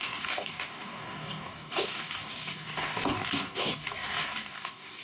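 Drinking from a plastic cup, with gulping and swallowing, then close mouth sounds of chewing. A single sharp knock about three seconds in is the loudest sound.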